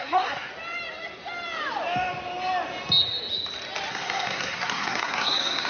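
A referee's whistle blown in two short blasts, a steady half-second one a little after two and a half seconds in and a briefer one near the end, stopping a wrestling bout. Before it, voices shout from the stands of a gym, a couple of dull thumps land on the mat, and crowd noise carries on under the whistle.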